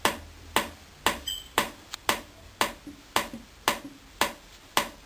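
A steady ticking: sharp clicks about twice a second, each trailing off briefly.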